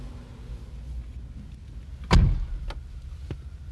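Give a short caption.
Car doors being worked.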